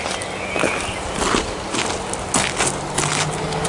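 Footsteps crunching on a gravel path at a slow walking pace, about one step a second.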